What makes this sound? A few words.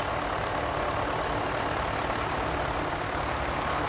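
tractor engine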